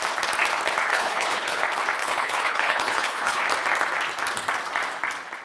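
Audience applauding, a dense steady clapping that stops abruptly near the end.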